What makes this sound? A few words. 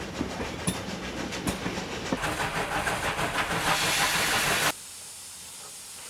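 steam locomotive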